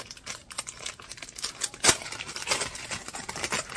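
Clear plastic packaging bag crinkling as it is handled and pulled open, with a sharper crackle about two seconds in.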